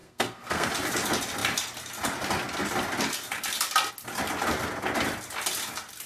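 Refrigerator door ice dispenser dropping ice into a metal cocktail shaker: a dense clattering rattle of ice on metal that starts under half a second in and runs for about five seconds, with brief dips.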